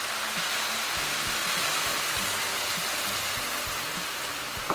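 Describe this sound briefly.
Chicken and vegetables sizzling in a frying pan.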